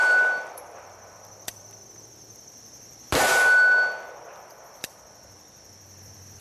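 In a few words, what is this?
pistol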